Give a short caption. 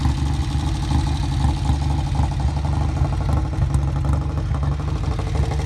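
Classic motorcycle engine idling steadily with a low, even beat.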